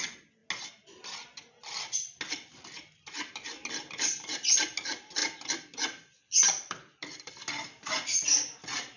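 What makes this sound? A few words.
wall scraper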